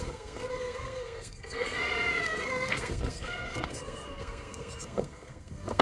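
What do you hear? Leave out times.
RC rock crawler's electric motor and gear drivetrain whining as it climbs over rocks.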